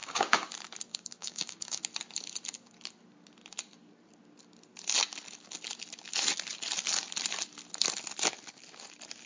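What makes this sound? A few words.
foil wrapper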